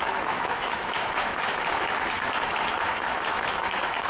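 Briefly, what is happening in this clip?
Audience applauding: many hands clapping in a dense, irregular patter at an even level.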